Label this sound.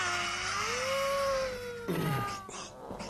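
human voice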